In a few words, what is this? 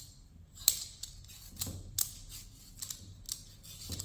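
vegetable peeler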